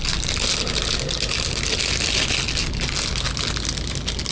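Clear plastic candy-bar wrapper crinkling continuously as gloved hands work the sealed package open.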